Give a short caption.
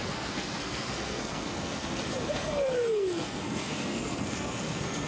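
Locomotive-hauled passenger coaches rolling past close by, a steady rumble of wheels on track.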